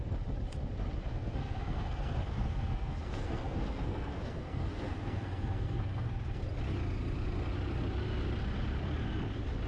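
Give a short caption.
Motorcycle engine running steadily while riding a rough dirt road, with road and wind noise.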